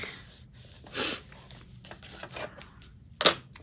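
Ink pad being rubbed along a trimmed paper edge, heard as brief soft swishes, with one sharp click about three and a half seconds in.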